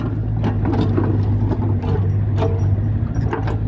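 Mitsubishi MM35 mini excavator's diesel engine running steadily, with irregular metallic clanks and knocks from the boom and bucket as they move.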